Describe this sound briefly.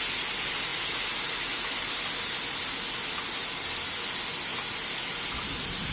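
Heavy rain pouring steadily in a thunderstorm, a loud even hiss.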